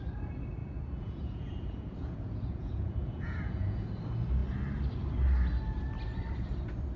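Bird cawing over and over, about once a second from about three seconds in, with a few thin chirps before that.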